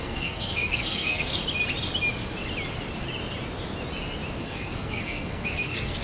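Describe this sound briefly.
Birds chirping in short, busy bursts over a faint, steady high-pitched whine.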